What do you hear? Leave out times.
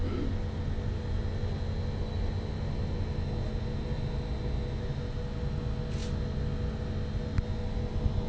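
Wind buffeting the microphone on an open ship's deck over the steady hum of the ship's machinery.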